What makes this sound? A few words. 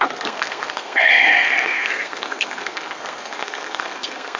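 rain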